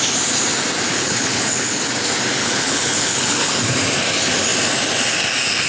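Handheld propane torch hissing steadily as its flame is played over wood pellets in the pizza oven's pellet tray to light them.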